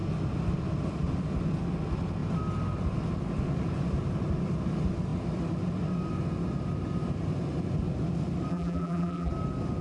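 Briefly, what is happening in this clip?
B-17G Flying Fortress taxiing, its four Wright R-1820 Cyclone radial engines running steadily at low power.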